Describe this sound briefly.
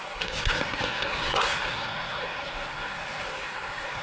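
Shallow creek running steadily, with scattered splashes and sloshes as a brook trout is brought into a hand landing net and handled in the water.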